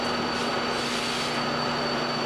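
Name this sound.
machine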